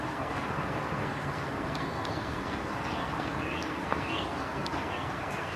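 A small bird gives a few short rising chirps in the middle, over a steady low outdoor rumble and hiss.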